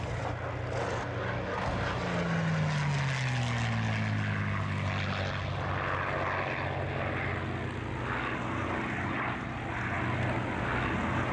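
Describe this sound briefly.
P-51 Mustang's Packard Merlin V-12 engine running as the fighter flies by, with a propeller drone.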